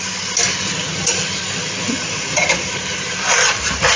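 A spatula stirring raw chicken and onions in a metal pot, with a handful of sharp clicks against the pot and a short scrape about three-quarters of the way through, over a faint sizzle of frying.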